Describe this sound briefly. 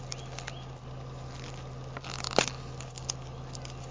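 Blocks of gym chalk crushed and crumbled between the hands over a pile of broken chalk, giving irregular sharp crunches and crackles.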